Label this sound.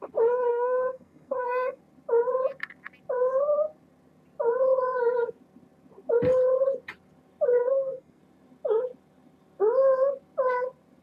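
kitten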